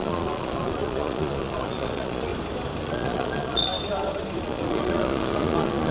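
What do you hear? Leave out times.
Street ambience.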